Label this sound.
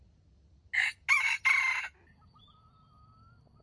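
rooster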